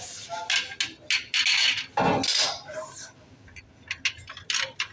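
Hard plastic parts of a copier drum unit being handled and fitted together: a run of clicks, knocks and scrapes, with a louder knock about two seconds in.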